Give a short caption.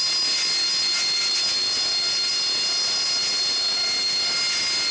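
AV-8B Harrier's Rolls-Royce Pegasus turbofan running steadily at close range, a loud rushing noise with a high-pitched whine of several steady tones.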